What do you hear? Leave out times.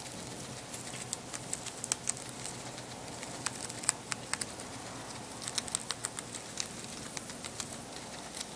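A young guinea pig chewing and tearing a lettuce leaf.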